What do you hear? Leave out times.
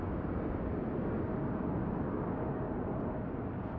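Four GEnx turbofan engines of a Boeing 747-8 on final approach, giving a steady jet noise with a faint high whine that swells slightly as the airliner nears.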